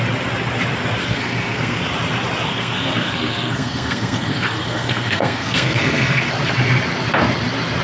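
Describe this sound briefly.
Squid cooking in its juices in an aluminium wok: a steady sizzling hiss with sharp pops now and then.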